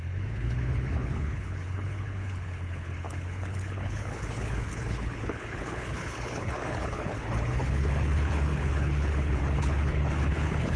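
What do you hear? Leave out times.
Wind blowing across the microphone.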